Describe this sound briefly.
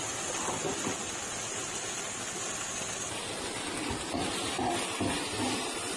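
Drumstick leaves and dried anchovies sizzling in a nonstick wok while a metal spatula stirs them, with scattered short scrapes and knocks of the spatula. The sizzle slowly grows quieter as the dish is cooked down until dry.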